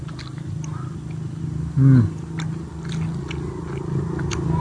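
Close-up chewing of a mouthful of sate kojek, with small wet mouth clicks. About two seconds in there is a short hum that falls in pitch, the loudest sound.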